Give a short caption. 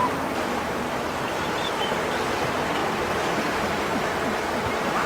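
Atlantic surf washing onto the beach in a steady rush.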